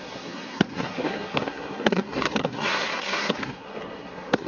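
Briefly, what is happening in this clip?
A fireworks display in a dense barrage.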